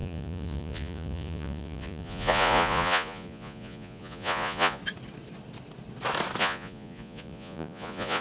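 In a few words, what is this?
paper muffin case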